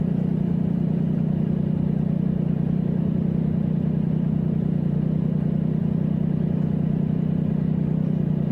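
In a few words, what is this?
motorcycle engine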